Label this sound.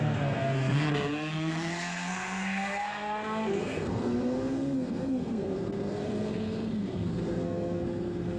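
car engine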